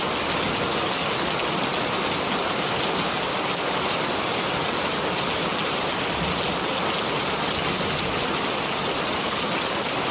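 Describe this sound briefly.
Steady rain falling on tree leaves: an even hiss flecked with many small drop ticks.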